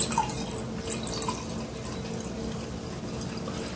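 A thin stream of liquid poured from a glass jug into a stemmed drinking glass. A few brief splashes come in the first second, then a faint, steady trickle.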